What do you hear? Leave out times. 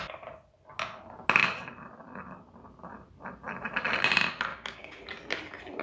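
A large ball rolling down a wooden Trix Track marble run.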